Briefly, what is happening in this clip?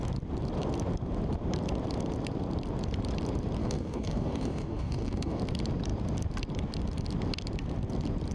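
Steady wind noise on a bike-mounted camera's microphone while riding at speed in the rain, with a constant scatter of raindrops ticking on the camera housing.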